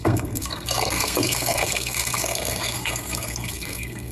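Water poured from a glass measuring jug into a stockpot of broth: a steady splashing pour that tapers off toward the end. A short knock comes just before it, about half a second in.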